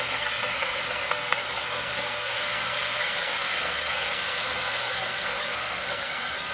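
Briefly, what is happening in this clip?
Fresh water poured into a hot cast-iron Dutch oven of seared vegetables, hissing and sizzling loudly as it turns to steam: deglazing the pot.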